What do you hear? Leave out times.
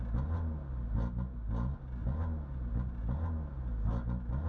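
Peugeot 106 rally car's engine heard from inside the cabin: running at low revs with small throttle blips and a rapid clatter while the car waits at the stage start.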